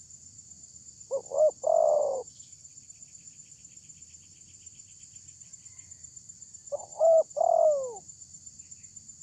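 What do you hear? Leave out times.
Spotted dove cooing.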